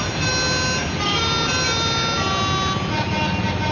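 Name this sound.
bus horn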